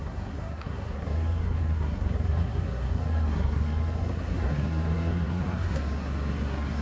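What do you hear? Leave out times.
Fire engines' diesel engines running close by with a steady low rumble.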